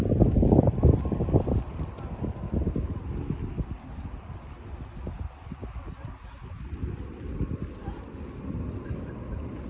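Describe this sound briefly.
Wind buffeting a phone's microphone.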